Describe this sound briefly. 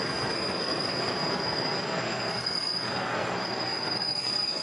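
Passenger train rolling in over curved station pointwork, with a steady rumble and clatter of wheels over rail joints and switches.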